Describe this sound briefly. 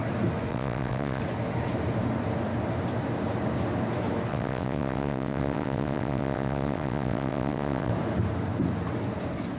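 Inside a moving city bus: the engine and road noise run as a steady drone.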